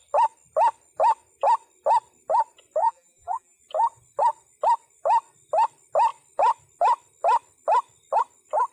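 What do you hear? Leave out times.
White-breasted waterhen calls played back as a hunter's lure.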